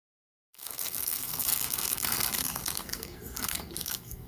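Paper wrapping being handled, crinkling and rustling in quick irregular crackles. The sound starts suddenly about a second in.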